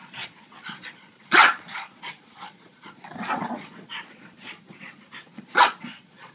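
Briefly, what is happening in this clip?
Two small dogs, a French bulldog puppy and a griffon, play-fighting on blankets: soft scuffling and panting.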